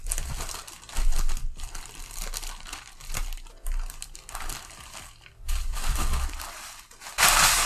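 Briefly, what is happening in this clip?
Clear plastic protector bag crinkling and rustling in short bursts as hands work it open and slide a cloth dust bag out of it.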